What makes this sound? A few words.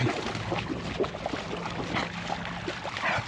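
dog splashing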